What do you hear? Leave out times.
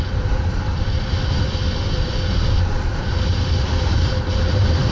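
Wind buffeting the camera's microphone during a fast downhill ski run, a steady low rumble with a high whistle over it, mixed with the hiss of skis carving the snow.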